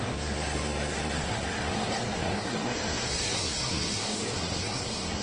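Automatic car wash working on the car, heard from inside the cabin: a loud, steady rushing of spray and machinery over a low rumble. The hiss grows brighter about two and a half seconds in and drops away suddenly near the end.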